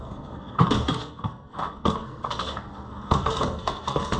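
Airsoft electric guns firing in an indoor room: sharp clicking shots, a few single ones at first, then a rapid string of shots near the end.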